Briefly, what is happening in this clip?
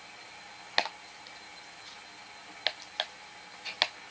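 A fork clicking against a clear plastic bowl while stirring a shaving-cream slime mixture.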